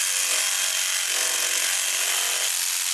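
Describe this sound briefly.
DeWalt Atomic 20V brushless one-handed cordless reciprocating saw cutting through small green tree stems, a steady buzzing saw noise with a faint motor whine.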